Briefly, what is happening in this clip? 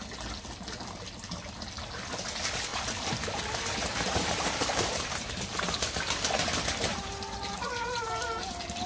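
Water trickling from a pipe into a shallow cement tank.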